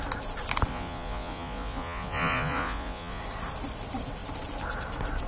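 Midget faded rattlesnake (Crotalus concolor) rattling: a faint, continuous high-pitched buzz that pulses quickly, the snake's defensive warning.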